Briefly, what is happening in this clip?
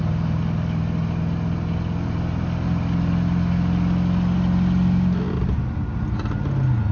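Squarebody Chevy K30 pickup's engine, heard from inside the cab while hauling a heavy load of wood. It drones steadily.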